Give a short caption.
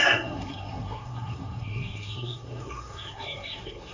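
Chickens and chicks peeping continuously in many short, high, falling chirps.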